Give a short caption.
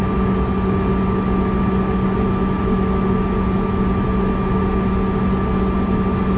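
Cabin noise of a CRJ-200 regional jet taxiing, its rear-mounted GE CF34 turbofans at idle: a steady low drone with a constant high whine over it.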